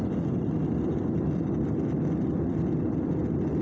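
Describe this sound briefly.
Steady low cabin drone of an Airbus A320-family jet airliner in cruise: engine and airflow noise heard inside the passenger cabin, even and unchanging throughout.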